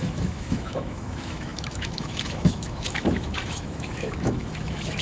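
Boat motor running at idle, a steady low rumble, with a few short knocks over it, the sharpest about two and a half seconds in.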